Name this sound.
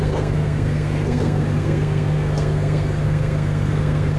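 hum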